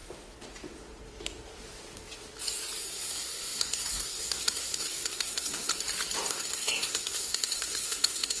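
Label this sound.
spray paint can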